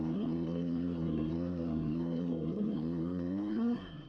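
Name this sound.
dirt bike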